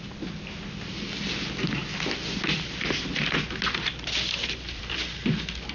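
Sheets of paper being handled and rustling, with a few sharp crackles.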